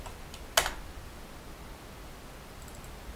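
Computer keyboard being typed on, faint: a few light keystrokes, then one louder key press about half a second in.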